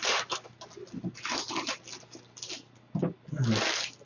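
Trading-card pack wrappers and cards being handled: tearing and crinkling in a string of short, irregular bursts.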